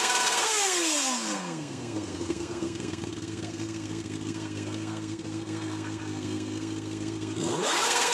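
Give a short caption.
Motorcycle engines run one after another.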